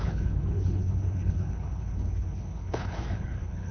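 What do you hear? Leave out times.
A chef's knife slicing thin pieces off a whole smoked picanha on a bamboo cutting board, the blade tapping the board a few times. Under it, a steady faint insect drone and a low hum.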